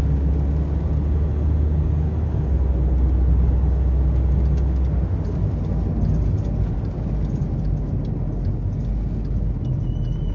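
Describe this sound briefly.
Engine and road noise of a moving vehicle heard from inside its cabin.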